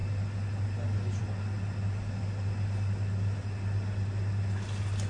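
Steady low hum and rushing noise of a commercial kitchen's wok range and its ventilation. It cuts off abruptly near the end.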